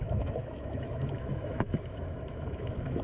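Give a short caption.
Underwater ambience: a steady low rush of water and air bubbles, with faint clicks scattered through.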